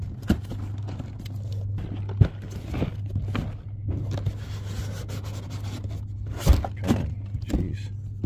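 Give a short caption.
Blister-packed Hot Wheels cars being sorted through in a cardboard case: plastic packaging scraping, rustling and clacking with many irregular sharp clicks, over a steady low hum.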